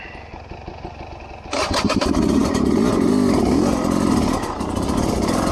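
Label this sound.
motorcycle engine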